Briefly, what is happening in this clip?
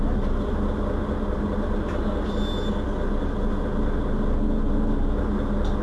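Mercedes-Benz Citaro Facelift city bus diesel engine idling steadily while the bus stands at a stop, heard from just behind the rear engine compartment.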